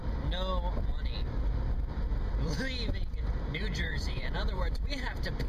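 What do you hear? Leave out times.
Steady road and engine noise inside a moving car's cabin at highway speed, a continuous deep rumble.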